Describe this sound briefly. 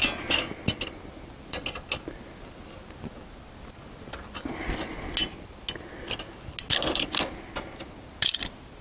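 Small wrench turning the nuts of a steel wire rope clip, giving short irregular bursts of sharp metallic clicks and clinks.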